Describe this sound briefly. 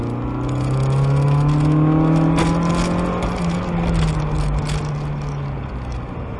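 1992 Mazda Miata's 1.6-litre four-cylinder, fitted with headers and a cat-back exhaust, under hard acceleration, heard from inside the car.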